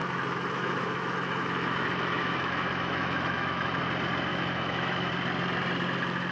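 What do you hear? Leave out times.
Peterbilt semi truck's diesel engine idling steadily: an even low drone that neither revs up nor dies away.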